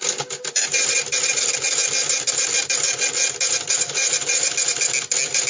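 Impact ticket printer chattering rapidly as it prints an order: a fast, dense run of mechanical clicks over a steady whine. It starts with a few clicks and runs continuously from about half a second in.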